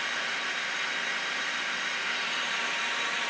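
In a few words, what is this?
lathe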